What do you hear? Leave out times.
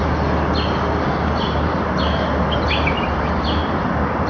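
Small birds chirping.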